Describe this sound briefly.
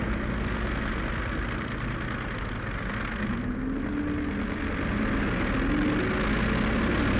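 Demolition derby car engines revving hard, their pitch rising and falling, as the cars shove against each other and the concrete barriers.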